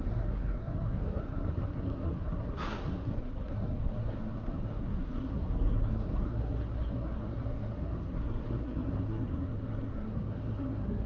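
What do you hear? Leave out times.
Mercedes-Benz Citaro facelift city bus idling at a stop, its engine running steadily with a low hum.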